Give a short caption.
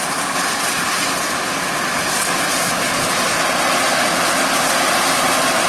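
Krone BiG X 1180 forage harvester chopping maize under load: a steady engine drone with a whine and the hiss and rush of chopped crop blown from the spout, with a tractor running alongside. It grows steadily louder.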